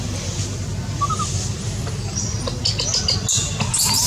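Baby macaque giving a run of short, high-pitched squeals and cries in the last second and a half, in distress as its mother handles it roughly.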